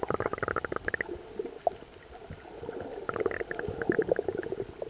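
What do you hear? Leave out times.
Muffled sound from a camera going under the sea surface.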